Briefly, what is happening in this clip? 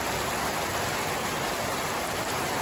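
Heavy rain pouring steadily, a dense even hiss with no letup.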